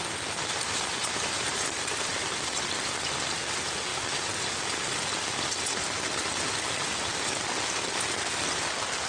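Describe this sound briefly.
Heavy rain falling steadily as a dense, even hiss.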